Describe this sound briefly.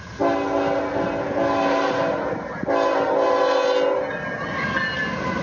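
Norfolk Southern diesel freight locomotive sounding its multi-note air horn in two blasts.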